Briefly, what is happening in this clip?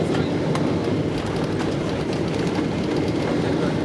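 Steady engine and rushing-air noise inside the passenger cabin of a Boeing 777-200ER on final approach, even and unchanging throughout.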